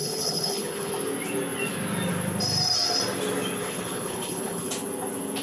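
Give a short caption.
Night crickets trilling in a steady, high continuous tone.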